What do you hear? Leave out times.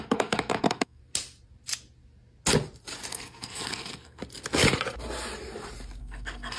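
Hands unwrapping packaging: pink tissue paper rustling and tearing.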